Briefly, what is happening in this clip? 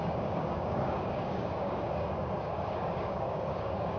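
London Underground 1972 Tube Stock train running at speed through a tunnel, heard from inside the carriage: loud, steady running noise of wheels on rail and traction equipment.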